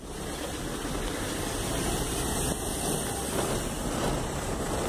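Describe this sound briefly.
Steady rush of wind and road noise from a moving car, with wind buffeting the microphone.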